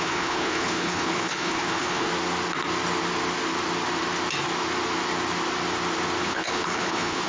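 A few sharp, scattered metallic clinks of a hand wrench and hex key against the rusted fuel tank drain plug, over a steady background hum.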